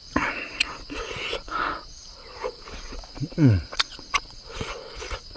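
Close-up chewing, with wet mouth clicks and lip smacks while eating a meal of buffalo innards. Under it runs a steady high-pitched insect drone, and a short low falling hum comes about three and a half seconds in.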